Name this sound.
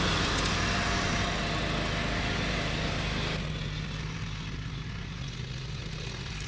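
riding mower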